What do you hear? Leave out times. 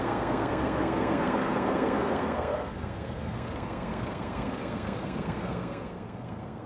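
Automatic car wash heard from inside the car: a steady low hum of the machinery.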